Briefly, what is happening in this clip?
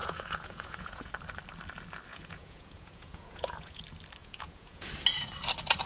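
Just-boiled water poured from a kettle into a mug.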